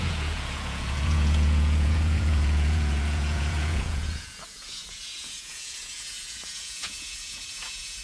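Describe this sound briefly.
BMW E46's M54B25 straight-six running loud and close, its pitch rising and falling.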